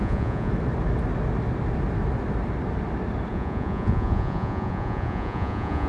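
Low, steady cabin rumble of a 2016 Subaru Legacy idling while barely rolling or stopped, with a single thump about four seconds in.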